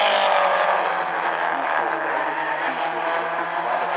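Mini stock race cars' four-cylinder engines running as the field circles the oval, several engine notes overlapping, one falling in pitch as a car goes by about half a second in.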